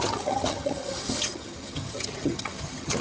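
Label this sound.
water tap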